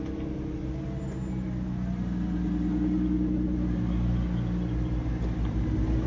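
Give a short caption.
Jeep Wrangler's engine idling.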